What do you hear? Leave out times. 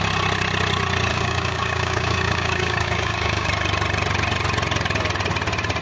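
Swaraj 744 FE tractor's three-cylinder diesel engine running, pulling a loaded trailer through loose dirt, its engine speed rising and falling several times.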